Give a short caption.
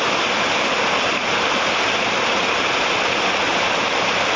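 Steady rush of falling water from large ornamental garden fountains.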